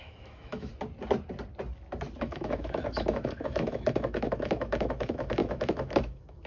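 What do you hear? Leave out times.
A long-handled utensil stirring green juice in a large dispenser jar.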